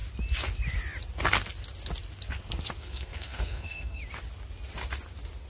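Outdoor field ambience: a steady high-pitched insect drone with a few short chirping calls over a low wind rumble, and scattered rustling and footsteps in dry grass.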